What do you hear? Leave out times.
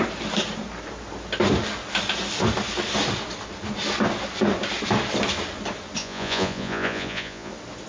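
Cardboard shipping case being cut open and its shrink-wrapped boxes taken out and set down: irregular scrapes, rustles, clicks and a few dull thumps.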